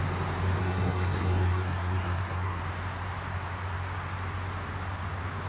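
Steady outdoor background noise with a low hum under it, easing off slightly after a couple of seconds; no distinct events.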